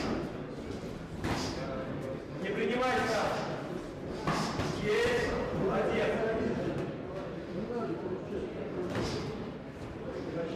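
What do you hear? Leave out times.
Boxing gloves landing punches in a bout.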